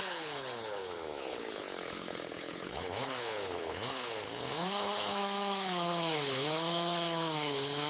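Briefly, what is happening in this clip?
Stihl 044 chainsaw with a dual-port muffler, freshly rebuilt and fitted with a new skip-tooth chisel chain, cutting through a log. The engine holds a steady pitch under load in each of four or so cuts and revs up each time the bar comes free.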